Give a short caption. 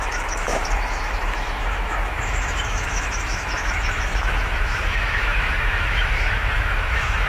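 Low rumble of a distant approaching diesel freight train, growing slightly louder.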